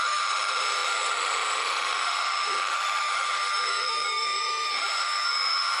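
Brushless drone motor spinning at high speed under a speed controller, turning a cooler swing motor as a generator through a wooden shaft: a steady high-pitched whine over a rough whirring noise, with the generator loaded by a lit LED bulb.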